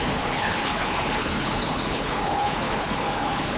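Outdoor ambience: a steady hiss of background noise with a faint steady tone under it, and small birds chirping briefly about half a second in and again near the end.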